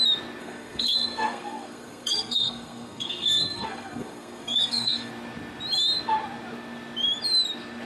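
Playground bucket swing squeaking at its chain hangers as it swings back and forth: a short, high squeak about every second, keeping time with the swing.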